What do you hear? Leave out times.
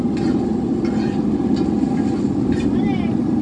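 Metal spatula scraping and tapping on a large flat iron griddle as chow mein noodles and egg are stir-fried, with irregular sharp clinks over a steady frying noise.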